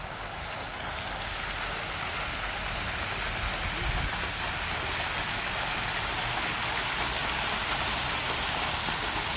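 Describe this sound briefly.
Fountain jets spraying and splashing into a stone basin.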